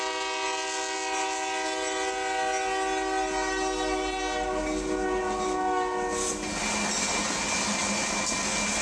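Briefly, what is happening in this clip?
A Union Pacific diesel freight locomotive sounds its air horn in a series of steady blasts as it approaches.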